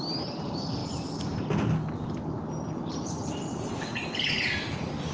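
Small birds chirping and trilling intermittently over a steady outdoor background, with a brief low thump about one and a half seconds in.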